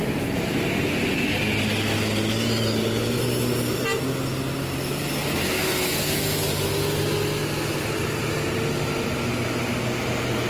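Diesel engines of large intercity coaches running under load as they pull slowly uphill in heavy traffic, with horn toots mixed in.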